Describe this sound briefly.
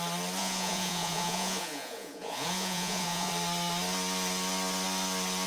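Chainsaw cutting through a maple trunk at full throttle, its pitch sagging slightly at moments as it loads in the wood.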